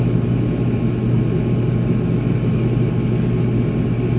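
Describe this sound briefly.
Reef aquarium equipment running: a steady low electric hum with an even hiss, unchanging throughout.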